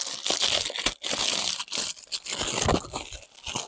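A small plastic shipping packet being torn open and crinkled by hand, in a run of irregular rips and rustles.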